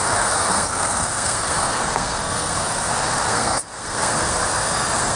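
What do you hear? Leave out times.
Refrigerator compressor mounted on a pancake air compressor tank running and pumping air into the tank.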